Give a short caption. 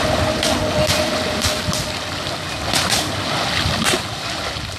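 Sticks slapping the shallow water of a flooded rice paddy: about ten sharp, irregular cracks.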